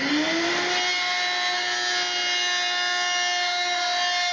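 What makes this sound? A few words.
router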